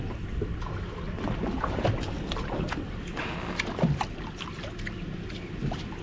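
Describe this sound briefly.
Boat at sea: a steady low rumble of wind and water against the hull, with scattered light clicks and small splashes.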